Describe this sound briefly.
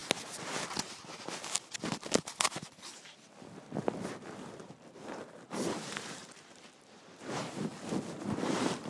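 Handling noise from an iPhone microphone worn against the back of the head: a rapid run of clicks and crackles as it rubs and shifts.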